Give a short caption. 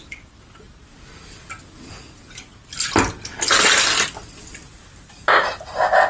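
Kitchen dishware being handled: scattered knocks and clinks of a bowl, a food-processor jug and utensils, some of them ringing briefly.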